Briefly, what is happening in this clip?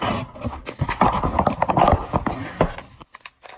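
Kitchen food-preparation handling sounds: several bursts of scraping and rustling with sharp clicks of utensils and containers.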